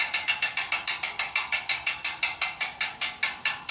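Rapid, evenly spaced ratchet clicking, about eight clicks a second at a steady rate, stopping abruptly.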